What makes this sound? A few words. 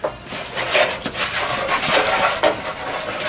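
audience laughter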